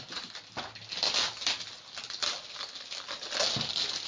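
Crinkling and rustling of the clear plastic packaging on toy Easter baskets as it is handled and pulled off, a busy run of crackles with a few sharper clicks.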